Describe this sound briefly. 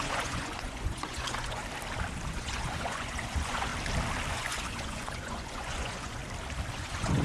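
Small river waves lapping against a sandy bank, a steady watery wash with a low rumble underneath and scattered small clicks.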